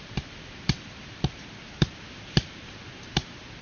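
A steady series of sharp knocks, about two a second, over a low hiss.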